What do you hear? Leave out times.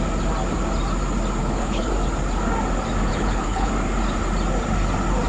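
Truck and crawler tractor diesel engines running steadily at low revs. A thin, steady high insect drone runs through it.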